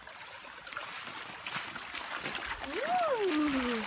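Wading into a shallow creek: water splashing and sloshing around feet, growing louder through the second half. Near the end a person lets out one drawn-out exclamation that rises and then falls in pitch.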